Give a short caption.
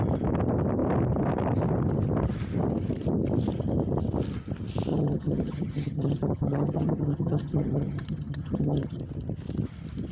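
Wind buffeting the microphone in a heavy, uneven low rumble, with rustling of long dry grass as someone walks through it.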